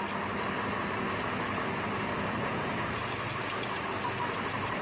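Lathe running steadily with a wooden cylinder blank spinning between its chuck and tailstock centre, with a brief patter of light ticks about three seconds in.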